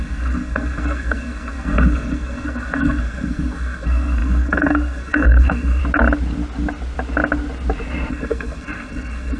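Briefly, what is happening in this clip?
Small wooden sailing dinghy under way: a steady low rumble of wind and water on the hull, with scattered sharp knocks and creaks from the boat and its fittings.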